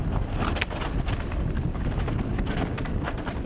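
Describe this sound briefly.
Heavy wind buffeting the microphone as a mountain bike descends a dirt trail at speed.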